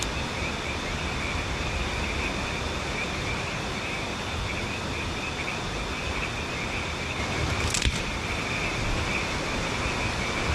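Steady low hiss of a quiet forest at night, with a faint steady high-pitched hum. About seven and a half seconds in comes one sharp crack from the kindling of a small campfire that has just been lit.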